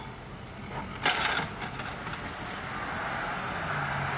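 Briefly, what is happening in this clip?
Hydraulic breaker hammer on a Cat backhoe loader pounding old concrete, a rapid, steady run of ringing blows.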